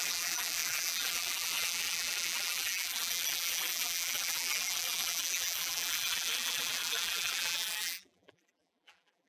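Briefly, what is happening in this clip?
Hammer drill with a 4-inch core bit boring into a concrete curb, running steadily.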